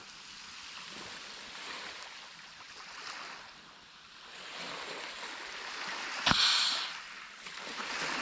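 Compressed-air bait cannon firing once about six seconds in: a sharp pop followed by a short rush of air. Surf washing on the shore and wind on the microphone underneath.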